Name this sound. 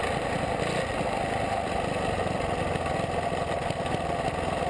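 kart engine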